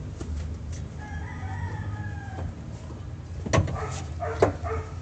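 A rooster crowing once, a call of about a second and a half, followed by a few sharp knocks near the end as work goes on at the van's gear-shifter base.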